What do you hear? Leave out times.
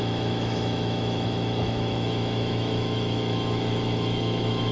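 Cabin sound of a Keihan 3000 series electric train standing at a station: a steady hum from its onboard equipment, with a few faint clicks.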